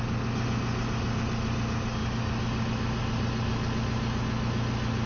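Tadano 80-4 crane's diesel engine idling steadily with the air-conditioning compressor engaged, a constant even hum.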